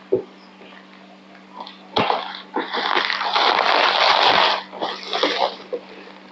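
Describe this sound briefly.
Clear plastic packaging crinkling and rustling as it is cut with scissors and pulled off a boxed knife set, in three bouts separated by short lulls. A steady low hum runs underneath.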